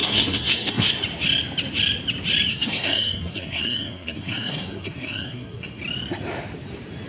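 A bird calling: a fast run of sharp notes that slows into a string of separate hooked notes, about two a second, stopping about six seconds in.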